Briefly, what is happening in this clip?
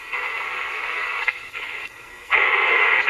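Static and noise hiss from a Vogurtime AM-FM kit radio's speaker as the AM tuning dial is turned. The hiss cuts in and out abruptly as the dial moves.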